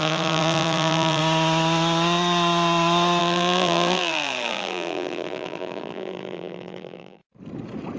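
Two-stroke chainsaw running at full throttle, steady, as it cuts lengthwise along a wooden plank. About four seconds in, the throttle is released and the engine note falls and winds down towards idle.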